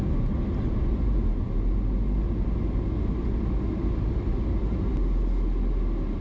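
Steady engine and road noise inside the cabin of a moving Subaru STI, a constant low-pitched rumble.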